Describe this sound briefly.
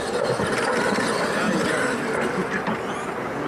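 Radio-controlled monster trucks racing on a dirt track: motor whine and tyres churning through dirt over a steady hiss, with a few sharp knocks as they land jumps.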